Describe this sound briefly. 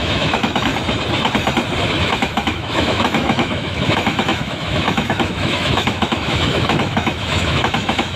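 Container flat wagons of a long freight train rolling past close by, their wheels clattering over the rail joints in a fast, uneven rhythm.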